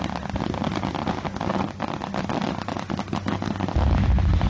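Fireworks crackling densely, a rapid patter of many small pops from glittering crackle shells, with a heavier low rumble about four seconds in.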